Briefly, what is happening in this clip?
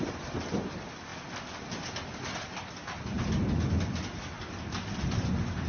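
Hail and heavy rain falling, a dense hiss pierced by many sharp ticks of hailstones striking.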